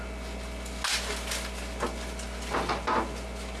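Several short knocks and taps of a plastic cutting board, broccoli florets and a knife against a kitchen countertop, the loudest about a second in and a quick cluster of three or four near the end.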